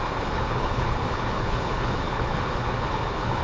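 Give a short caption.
Steady hiss with a low hum beneath it: line noise on a web-conference audio feed while the presenter's microphone is not coming through.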